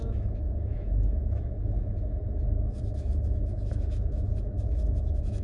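Dry crackling and rustling of a rolling paper being rolled and packed between the fingers, in quick short scratches that grow busier from about three seconds in, over the steady low rumble of a car cabin.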